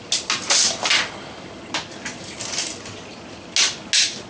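Brief rustles and scrapes of a tape measure and a USB cable being handled and pulled taut against each other. Several come close together about half a second to a second in, with two sharper ones near the end.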